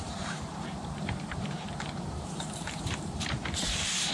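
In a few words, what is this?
fishing reel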